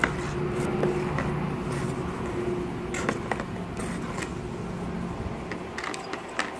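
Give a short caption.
Light clicks and taps of wooden chopsticks against a plastic tub and the copper pendants as they are lifted out of the liver of sulfur bath, over a steady low hum.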